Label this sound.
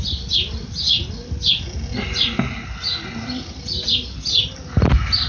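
bird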